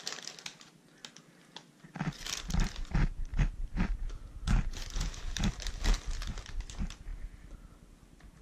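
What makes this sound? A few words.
plastic bag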